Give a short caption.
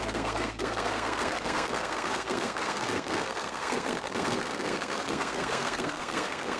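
A long string of Chinese firecrackers going off in a rapid, continuous crackle.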